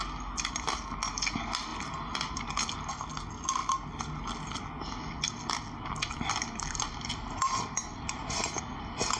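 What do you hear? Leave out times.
Metal spoon clinking and scraping against a glass bowl, with dense, irregular crackling crunches of dry sesame seeds being chewed close to the microphone.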